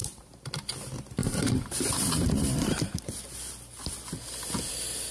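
Handling noise from a phone camera being moved and set back in place: a scattered string of sharp clicks and knocks with rustling.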